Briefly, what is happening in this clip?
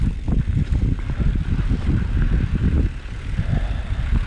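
Mountain bike descending a rough dirt singletrack: tyres rumbling over dirt and rocks, with frequent rattles and knocks from the bike, and wind buffeting the microphone.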